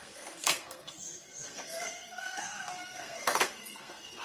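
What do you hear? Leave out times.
A Rottweiler chewing mutton bones.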